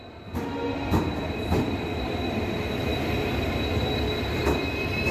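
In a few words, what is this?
train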